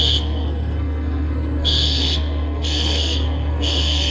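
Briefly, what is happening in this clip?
Apartment building fire alarm sounding the temporal-three evacuation pattern: three high beeps in a row.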